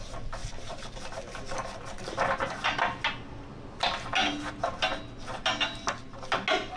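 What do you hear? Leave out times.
Ratchet and socket clicking and clanking in irregular spurts as a water heater's anode rod is worked loose at its hex head.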